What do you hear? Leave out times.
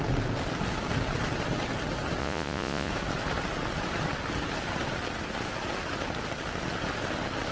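Heavy rain pouring steadily on a tent.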